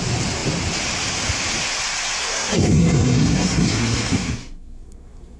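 Heavy rain falling steadily in gusty storm wind. A deep rumble swells about two and a half seconds in and dies away, then all the sound cuts off abruptly near the end.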